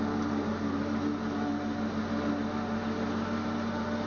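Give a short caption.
Tractor engine pulling a John Deere forage harvester as it chops standing corn into silage, heard from inside the tractor cab. A loud, steady drone that holds even throughout.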